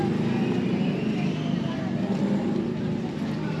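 An engine running steadily close by, with market voices in the background.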